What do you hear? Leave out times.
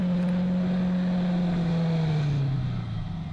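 Yamaha R15's single-cylinder engine running under way, with wind rush.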